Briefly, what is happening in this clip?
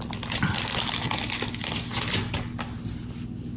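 Plastic crinkling and rustling with small clicks as a trading card is handled and slid into a plastic card holder.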